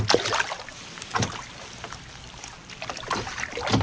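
Irregular splashes and knocks as a fishing net is hauled out of the water over the side of a small wooden outrigger canoe. Several come close together at the start, then fewer, with a few more near the end.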